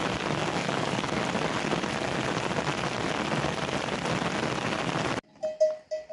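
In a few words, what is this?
animal bell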